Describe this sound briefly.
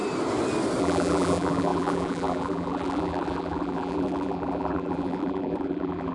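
Jet engine noise from an F-35 fighter.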